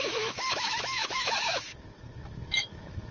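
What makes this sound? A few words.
cut-off tool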